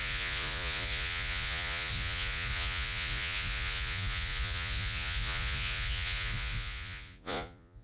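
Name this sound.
frying pan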